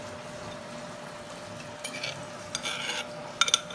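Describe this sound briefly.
Metal spoon scraping and clinking against a clay mortar and a ceramic plate while noodle salad is scraped out of the mortar.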